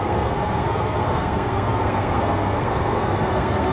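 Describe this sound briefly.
Metro Cammell 'MLR' electric multiple unit running at speed, heard from inside the passenger car: a steady rumble of wheels and running gear, with a faint whine that drifts slowly up and down in pitch.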